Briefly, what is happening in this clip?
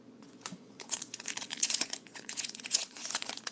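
Wrapper of a baseball card pack torn open and crinkled by hand.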